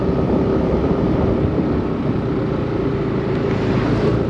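Yamaha Aerox 155 scooter's single-cylinder engine running steadily while riding, under a steady rush of wind and road noise that swells briefly near the end.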